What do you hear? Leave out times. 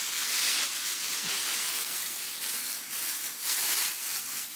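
Dry fallen leaves rustling and crackling as a golden retriever digs and roots through a deep pile of them with its head, with irregular louder crunches as it shoves through.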